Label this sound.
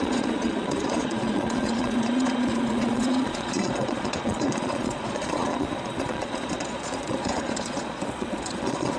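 machine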